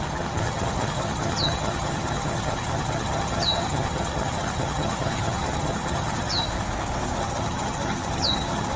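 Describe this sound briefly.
Boom truck's diesel engine running steadily, driving the hydraulic crane as its telescopic boom is retracted.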